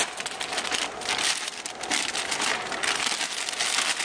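Anti-static shielding bag crinkling and rustling in a continuous run of crackles as the replacement server system board is handled and drawn out of it.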